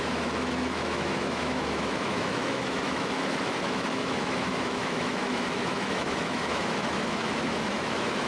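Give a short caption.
Cabin noise of a 2012 Gillig Low Floor bus under way: its Cummins ISL9 straight-six diesel running, with a steady rush of driving noise and a low hum that swells and fades several times.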